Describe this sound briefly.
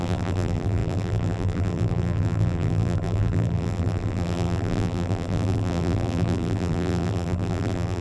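BigHorn 550 side-by-side UTV's engine running steadily under load, a constant low drone as it climbs a steep, rocky hill trail.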